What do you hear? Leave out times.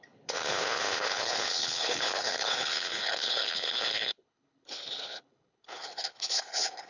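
Welding arc crackling and hissing in bursts: a short burst.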